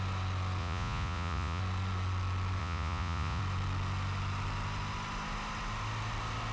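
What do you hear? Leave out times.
Motorcycle engine running at speed on track, heard from a camera mounted by the front wheel, with rushing wind and tyre noise over it. It is loud and steady, its pitch shifting a few times as the throttle and revs change.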